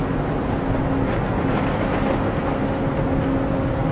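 Steady drone of harbour tugs and a container ship's engines heard across the water, with a steady low hum running through it.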